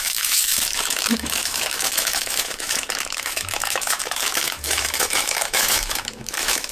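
Plastic wrapper of a packet of digestive biscuits being pulled open and crinkled by hand: a dense run of crackles that stops near the end.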